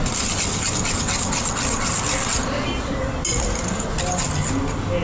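Wire balloon whisk stirring cocoa powder into a wet cake batter in a ceramic bowl: a quick run of faint rubbing, scraping strokes, then a single sharp click about three seconds in.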